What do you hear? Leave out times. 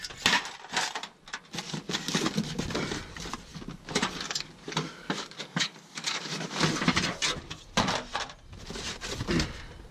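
Rummaging through debris in a steel dumpster: thin vented soffit panels and other scrap clatter and rattle, and cardboard scrapes, in an irregular run of knocks and bangs.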